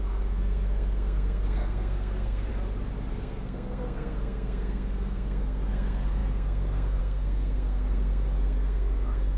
Bisha Fishing Port, Keelung City - Walking in the marina
Walking in the marina
Keelung City, Taiwan, 2 August